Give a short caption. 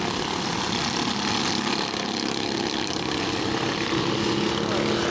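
Several 13 HP go-kart engines racing.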